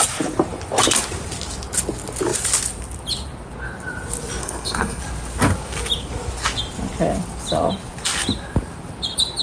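Leaves and branches of a nectarine tree rustling as a gloved hand works through them to thin the fruit, with scattered sharp clicks, the loudest about half a second in.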